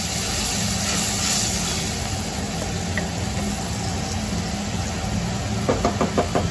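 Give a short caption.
Tomato masala with water cooking in a pan, a soft hiss of steam over a steady low hum.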